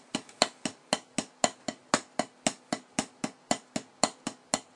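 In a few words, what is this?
practice pad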